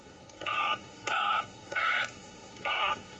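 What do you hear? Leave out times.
Touch-tone (DTMF) keypad tones from a BellSouth Trimline telephone as its digits are dialed in sequence.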